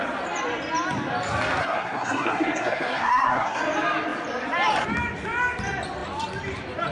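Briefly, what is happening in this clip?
Live gym sound of college basketball heard from the stands: a basketball bouncing on the hardwood floor over a steady murmur of crowd voices.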